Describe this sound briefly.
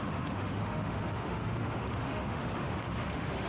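Steady rushing of a river's flowing water in the rain, with scattered faint ticks of drops.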